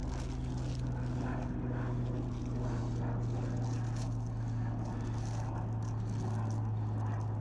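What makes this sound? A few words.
engine hum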